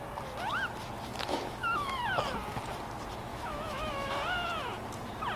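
Week-old Boston Terrier puppies squeaking and whimpering while their mother licks and nuzzles them. There are about four thin squeals that glide up and down in pitch, one of them long and wavering past the middle.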